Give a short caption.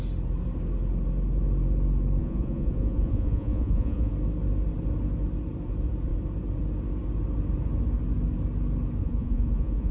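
A vehicle driving along a street: a steady low rumble of engine and road noise, the engine's pitch drifting up and down with speed.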